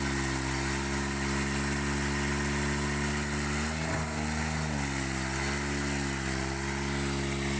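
Tractor diesel engine running steadily, briefly revving up about four seconds in and settling back, with a smaller swell a couple of seconds later.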